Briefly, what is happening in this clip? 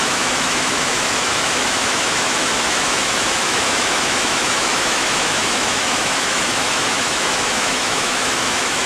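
Steady light rain, an even hiss of many small raindrops falling.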